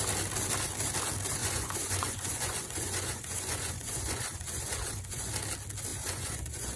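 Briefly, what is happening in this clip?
Spinning acrylic pour panel flinging wet paint off its edge onto the plastic sheeting lining the tub: a steady noisy spatter that slowly fades as the spin winds down.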